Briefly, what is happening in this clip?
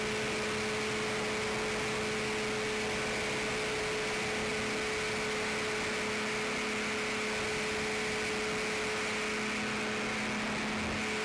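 Powered parachute's engine and propeller running steadily at takeoff power through the ground roll, liftoff and climb-out. It is a loud, even drone holding one pitch, heard close to the engine from the pilot's seat.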